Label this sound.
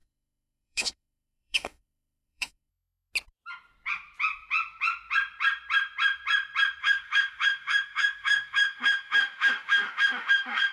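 bird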